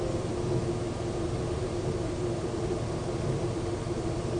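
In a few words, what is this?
computer mouse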